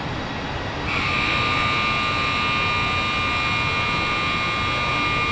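Steady factory rumble with a pickup truck's engine idling, and a loud, steady high-pitched machine whine that starts about a second in and cuts off suddenly near the end.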